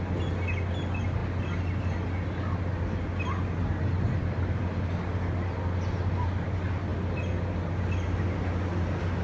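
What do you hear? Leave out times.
Surf breaking and washing up over a black sand beach, an even rushing noise.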